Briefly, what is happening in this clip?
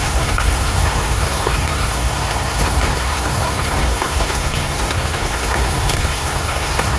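Plantain pieces frying in shallow oil in a frying pan: a steady sizzle with scattered crackling pops.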